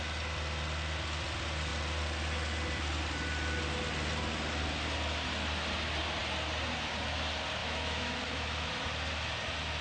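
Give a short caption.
Ursus C-360 tractor's four-cylinder diesel engine running steadily under load as it drives a Z-042 mower through standing grass.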